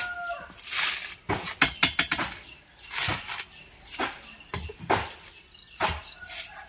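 Coconut husk being torn off on a metal husking spike: a series of sharp ripping, cracking tears of the fibre, several in quick succession about one and a half seconds in. A long bird call sounds at the start.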